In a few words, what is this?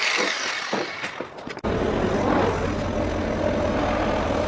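angle grinder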